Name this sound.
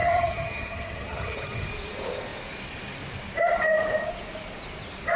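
dog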